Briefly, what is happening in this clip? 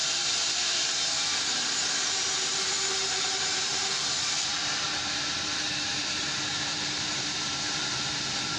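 A log band sawmill running loud and steady, its blade and dust extractor making a continuous rushing whine.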